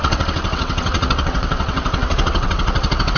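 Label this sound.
boat engine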